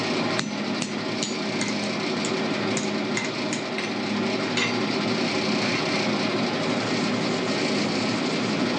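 Hand hammer striking a red-hot steel gib key on an anvil: about ten sharp blows, roughly two a second, that stop about four and a half seconds in. A steady hum runs underneath.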